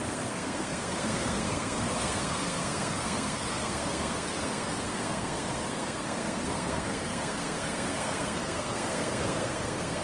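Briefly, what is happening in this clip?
Sea surf breaking and churning against rocks: a steady, loud rush of water with no let-up.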